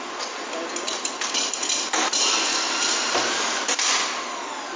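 Metal tools clanking and rattling against each other and the steel tool box as they are lifted out, with a dense run of sharp knocks from about a half to three and a half seconds in.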